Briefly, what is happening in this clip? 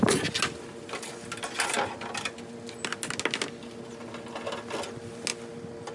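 Screws being taken out of a rice-milling machine's sheet-metal panel: scattered clicks and knocks of a screwdriver and metal being handled.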